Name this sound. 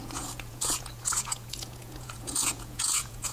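scratching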